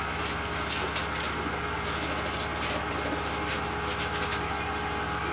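A steady low machine hum, with many short scraping strokes over it as a foam fender form is worked by hand.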